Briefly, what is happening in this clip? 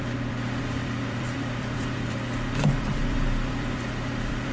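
Steady low hum.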